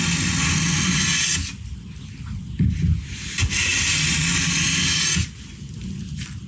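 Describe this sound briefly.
Hand plane with a No. 5½ blade ground to a subtle curved edge taking two long strokes along a board, each a steady hiss of a full-width shaving peeling off.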